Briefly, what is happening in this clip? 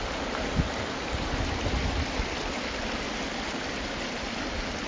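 Water running steadily with an even rushing noise.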